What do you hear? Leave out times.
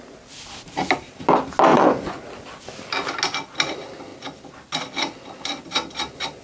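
Brass pipe fittings being screwed together and turned with an adjustable spanner.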